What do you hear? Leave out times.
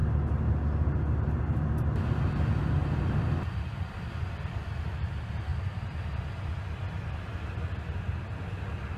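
Airbus A320 cabin noise in cruise: the steady deep roar of the engines and airflow, with a few faint ticks.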